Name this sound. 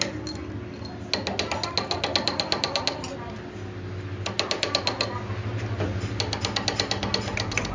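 machine tool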